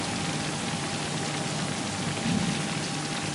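Steady faint hiss of the voice-over recording's background noise, with a faint steady tone running through it.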